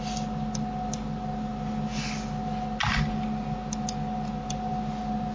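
Scattered light clicks of a computer keyboard and mouse, with one much louder click about halfway through, over a steady low hum.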